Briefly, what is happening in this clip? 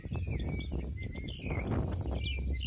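Small birds chirping in short, repeated rising and falling calls, over a steady low rumble and hiss.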